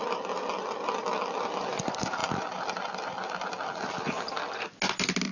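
Marble working its way through a plastic sand-wheel toy: a faint, steady rattle with small ticks for about five seconds, then a few loud plastic clatters near the end.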